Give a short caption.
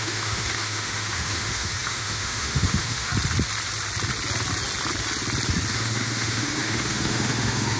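Splash pad water jets spraying and splattering onto wet concrete: a steady hiss of falling water.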